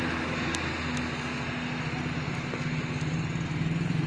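A motor vehicle engine running nearby, a steady low hum that grows a little louder near the end.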